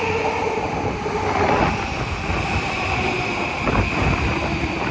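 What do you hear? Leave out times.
JR East E235-series Yamanote Line electric train running in close alongside and slowing.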